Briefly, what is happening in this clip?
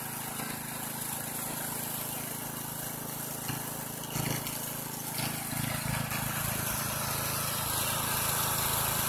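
Small engine-driven water pump running steadily, pulling water up through the suction hose and nozzle and gushing it out of the discharge hose.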